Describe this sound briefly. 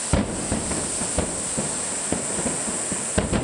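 Aerial fireworks shells bursting in a barrage.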